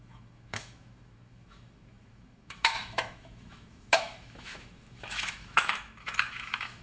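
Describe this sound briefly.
Light metallic clicks and clinks from small steel kick-starter parts (pinion gear, spring, shaft) handled and seated by hand in a scooter's CVT cover. They come in two busy spells, with quieter gaps between.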